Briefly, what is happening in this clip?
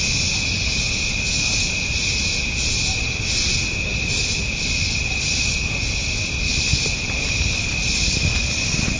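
Night insect chorus: crickets trilling in one steady high tone.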